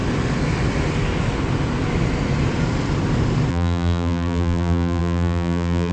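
Steady road traffic noise from passing motorbikes and cars, with a continuous low engine hum underneath.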